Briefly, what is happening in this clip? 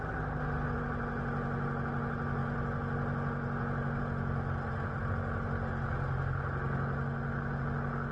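Pitts Special biplane's piston engine being cranked, with rapid pulsing.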